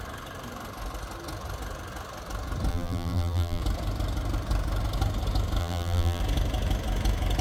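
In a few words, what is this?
engine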